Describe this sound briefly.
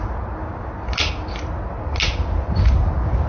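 A Glock 17 Gen 4 replica CO2 blowback BB pistol firing: about five sharp, irregularly spaced pops with the slide cycling. Wind rumbles on the microphone underneath.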